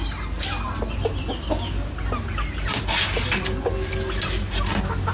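Chickens clucking with short scattered calls, over a spoon clinking and scraping on a ceramic plate; the loudest sound is a sharp clink about halfway through.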